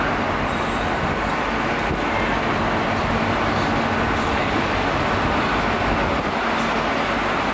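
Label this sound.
diesel train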